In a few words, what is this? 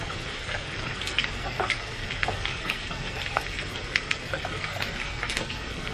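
frying food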